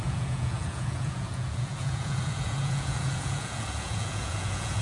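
Motorboat engine running steadily at low speed with a low rumble, dipping slightly in pitch about four seconds in.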